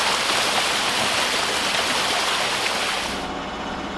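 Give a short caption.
Bow wave rushing and splashing along a sailboat's hull under a low, steady engine drone.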